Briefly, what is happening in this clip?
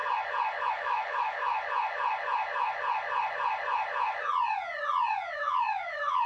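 Car alarm going off and cycling through its tones.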